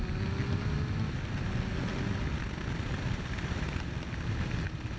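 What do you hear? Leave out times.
Suzuki GSX-R1000's inline-four engine accelerating hard.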